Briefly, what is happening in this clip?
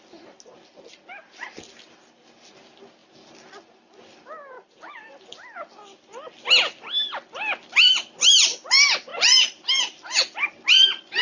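Newborn Norwegian Buhund puppies crying.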